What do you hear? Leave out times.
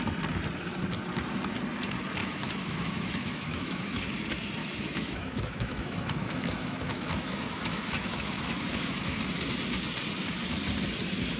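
OO gauge model diesel locomotive and its wagons running past close by: a motor hum and a steady rattle of wheels on the track with many small clicks.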